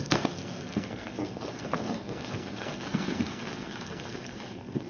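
Plastic shrink-wrap crinkling and crackling as it is peeled and torn off a cardboard box, with one sharp crackle near the start.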